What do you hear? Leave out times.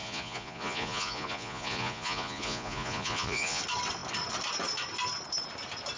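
Horse-drawn wagons rolling past on a gravel road: hooves clip-clopping while the wagons' wheels, running gear and harness rattle and clink in a steady run of sharp clicks.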